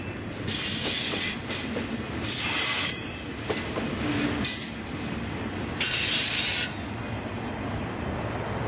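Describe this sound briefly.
Freight train's wood-carrying flatcars rolling past, a steady rumble of wheels on rail broken by repeated high screeches of wheel squeal.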